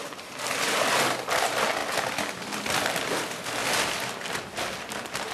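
A dry, granular ingredient poured from a paper sack into a large mixer bowl: a hissing rush that swells and eases in several surges as the sack is tipped.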